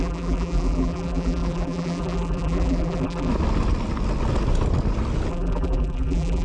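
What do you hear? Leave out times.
Loud, steady wind rush on the microphone of a handlebar-mounted phone as a mountain bike rolls down a dirt singletrack, mixed with the low rumble of the bike over the trail.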